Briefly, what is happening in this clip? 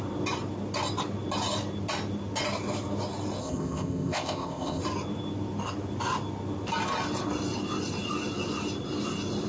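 Metal wire whisk stirring granulated sugar in a stainless steel pan, with irregular scraping and clinking of the wires against the pan, over a steady low hum. The sugar is being heated dry to melt into caramel.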